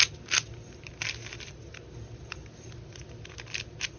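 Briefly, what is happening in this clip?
Stickerless 4x4 speed cube being turned by hand: irregular plastic clicks and clacks of its layers.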